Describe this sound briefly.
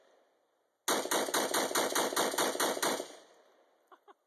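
An I.O. AK-47 rifle in 7.62×39mm firing. It fires a single shot.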